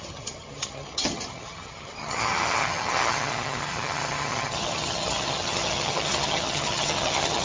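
Truck-mounted crane's engine running with a steady low hum, joined about two seconds in by a loud hissing rush; a sharp knock sounds about a second in.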